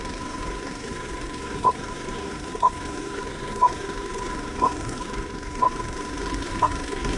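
Film projector clattering steadily, with a short beep once a second, six in all from about two seconds in: an old-film countdown leader.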